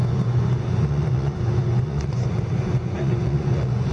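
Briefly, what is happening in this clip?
Cabin noise of an Airbus A319 taxiing, heard from a window seat over the wing: a steady, heavy rumble of the jet engines.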